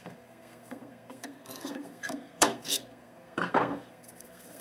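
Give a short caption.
Hands handling a stopped drill-press hole saw: light rubbing and scraping with a few sharp clicks and knocks.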